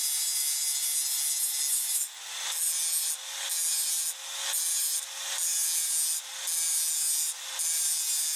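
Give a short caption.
Handheld angle grinder running with a steady whine, its disc grinding the steel of a band saw blade at the blade's joint to finish it flush.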